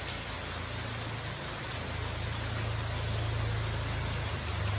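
Heavy rain falling steadily, with a motorcycle engine approaching under it: its low hum grows louder from about half a second in.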